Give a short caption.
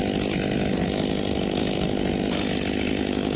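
Stihl MS 500i fuel-injected two-stroke chainsaw sawing through logs at full throttle, easing off between cuts.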